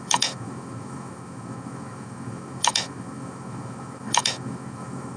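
Computer mouse clicking: three sharp clicks spaced about one and a half seconds apart, each heard as a quick pair of ticks.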